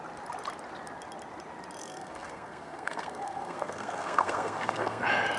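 Water lapping and trickling gently, with a few faint scattered clicks.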